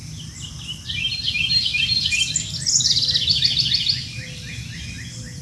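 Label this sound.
bird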